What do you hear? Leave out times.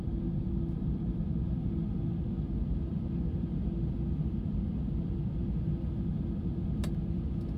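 Airbus A320 cabin noise during taxi, heard from a window seat over the wing: the jet engines run at low power as a steady low rumble.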